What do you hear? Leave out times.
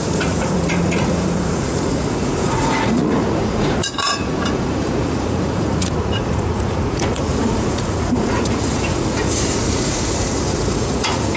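Chicken breasts sizzling on a gas grill's grates, with the clicks and scrapes of metal tongs lifting and turning them.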